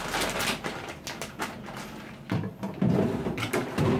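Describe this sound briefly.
Freezer being emptied by hand: plastic bags and packaging rustling in stretches, with intermittent knocks of items and freezer drawers.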